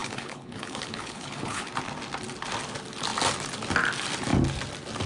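A clear plastic bag crinkling and crackling as it is pulled open and its contents are handled.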